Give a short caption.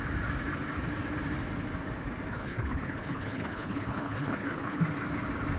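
Diesel-electric freight locomotives running as they haul a train of hopper cars, a steady engine sound that grows louder as they come closer.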